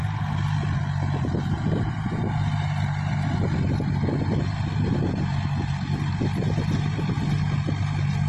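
Tractor engine running steadily under load while pulling a plough through a field.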